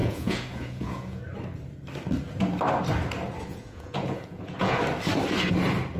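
Bulldog × rottweiler-labrador mix dog tearing around a room, its claws scrabbling and paws thudding on a hard floor in several irregular bursts.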